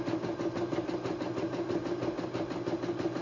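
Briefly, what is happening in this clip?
CNY E960 computerized embroidery machine stitching a design in a rapid, even rhythm.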